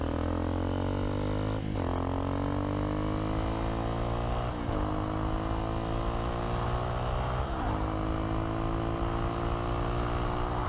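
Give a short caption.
Honda CRF230F dirt bike's air-cooled single-cylinder four-stroke engine at full throttle, climbing in pitch through each gear with five upshifts, each gear pulling longer and more slowly than the last as the bike builds toward top speed.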